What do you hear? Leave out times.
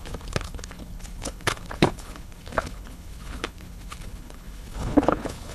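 Dried hearts of pressed Chalkness gym chalk being crushed and crumbled: dry crackling and crunching with many sharp snaps, and heavier crunches now and then.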